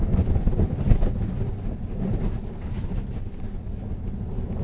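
Neoplan city bus heard from inside the passenger cabin while driving: a steady low engine and road rumble, with short rattles from the body now and then.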